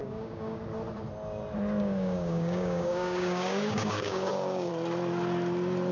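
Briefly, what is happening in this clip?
Rally car engine at high revs on a loose gravel surface, the note climbing and dropping again and again with gear changes and throttle lifts, over the hiss of tyres spraying gravel.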